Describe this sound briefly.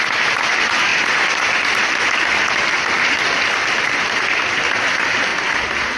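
Audience applauding: many hands clapping densely together.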